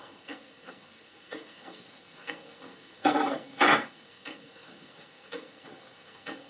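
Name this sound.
clock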